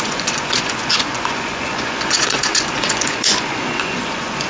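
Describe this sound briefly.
Light, irregular metallic clicks and scrapes of a small screwdriver and a metal pick working at tiny screws in a tablet computer's plastic case.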